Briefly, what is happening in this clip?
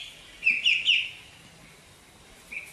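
Ducklings peeping: high, quick calls in clusters of two to four, several times, with a long quiet gap before the last cluster.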